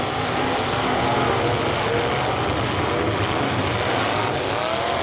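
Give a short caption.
Several demolition derby cars' engines revving together, their pitches rising and falling over one another in a dense, steady din.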